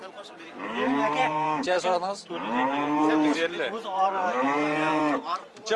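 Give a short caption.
A cow mooing over and over.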